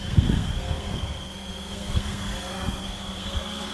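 Small multirotor drone's electric motors and propellers buzzing as it hovers, with a steady high whine over a low rumble and a few low thumps.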